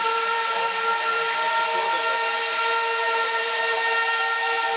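Steam locomotive whistle blowing one long, unbroken note over a hiss of steam, with a second tone joining about one and a half seconds in.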